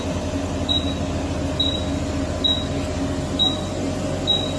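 Veterinary patient monitor beeping evenly, a short high beep a little under once a second, the pulse tone of the anaesthetised dog, over a steady low hum of equipment.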